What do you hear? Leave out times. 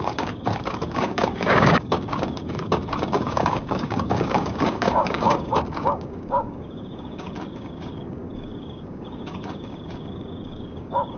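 Horses' hooves clip-clopping on hard ground as several horses pass.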